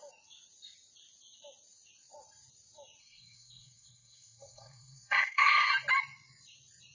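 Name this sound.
rooster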